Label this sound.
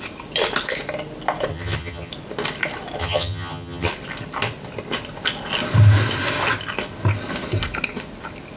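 chewing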